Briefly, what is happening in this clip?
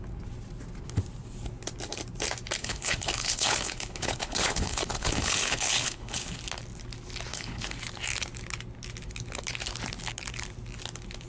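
Plastic box wrap and foil trading-card pack wrappers crinkling and tearing as a hobby box is opened and its packs handled, in irregular rustles with sharp crackles.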